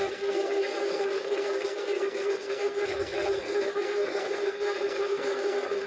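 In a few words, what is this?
blender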